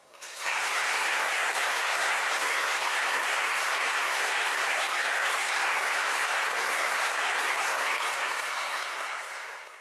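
Audience applauding, a dense steady clapping that starts just under half a second in and fades away near the end.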